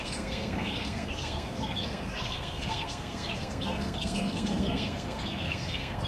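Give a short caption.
Outdoor ambience of many small birds chirping and calling in a busy, overlapping chorus of short high notes.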